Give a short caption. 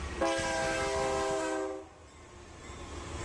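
BNSF diesel freight locomotives rumbling louder as a double-stack container train approaches and passes. The locomotive's air horn sounds two long blasts, a chord of several tones.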